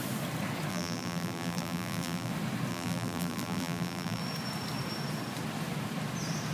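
Steady low outdoor background rumble, with a couple of faint high chirps and a thin high whistle held for about a second and a half past the middle.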